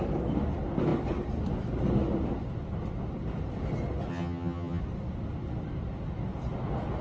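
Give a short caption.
A JR Tokaido Line rapid train running at speed, heard from inside the car.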